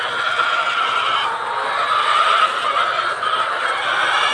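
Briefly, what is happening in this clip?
Many caged laying hens clucking at once, a steady din of overlapping calls.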